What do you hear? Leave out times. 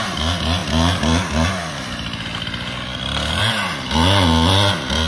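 Stihl two-stroke chainsaw running, its engine pitch repeatedly rising to full throttle and dropping back.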